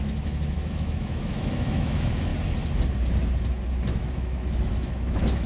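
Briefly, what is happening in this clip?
Scania N94UB single-decker bus running under way: a low diesel engine note that steps up and down several times, with frequent rattles and clicks throughout.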